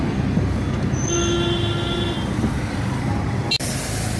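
Low rumble of street traffic, with a vehicle horn sounding for about a second. Then a sudden click, and the steady hiss of a water jet washing down a van.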